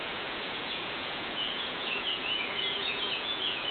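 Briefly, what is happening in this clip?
Small bird chirping faintly over a steady hiss.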